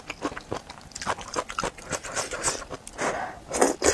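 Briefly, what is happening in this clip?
Close-miked eating sounds from a spicy hot pot: wet chewing and crunching, with several slurps of noodles.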